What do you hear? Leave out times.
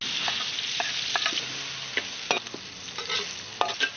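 Vegetables frying in oil in a metal wok, sizzling steadily, while a metal spoon stirs and scrapes, clicking sharply against the pan many times.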